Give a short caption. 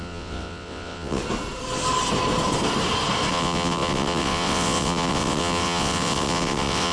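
Nankai main line local electric train passing over a level crossing, its wheels clattering over the rail joints.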